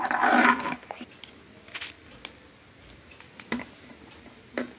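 A child's hoarse, growly vocal noise for about the first second, then several scattered sharp clicks of a plastic transforming robot toy's jointed parts being moved and snapped into position.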